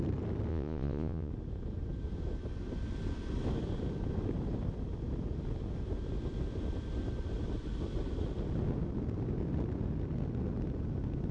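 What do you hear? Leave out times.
Wind buffeting the microphone of a wing-mounted camera on the Synchronus Goat electric ultralight in flight: a loud, steady rumble.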